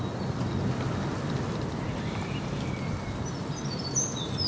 Contención Island Day 82 inner west - Walking to the sounds of Contención Island Day 82 Saturday March 27th
The Poplars High Street Graham Park Road Elmfield Approach
Along the ginnel
ivy winds through a wall-top fence
a wren sings
Wall top moss
red brown and green strokes
painted on mortar lime
Pitted surfaces of the wall’s stone
signature
of the mason’s pick
England, United Kingdom, March 2021